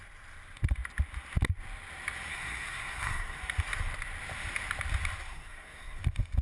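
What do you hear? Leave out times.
Skis hissing and scraping over packed snow on a downhill run, with wind buffeting the helmet-mounted camera's microphone in low thumps.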